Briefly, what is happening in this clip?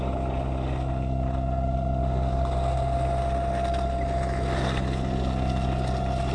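A 1/10-scale RC crawler on an RC4WD Trail Finder chassis drives through icy slush with a steady motor and drivetrain hum and whine.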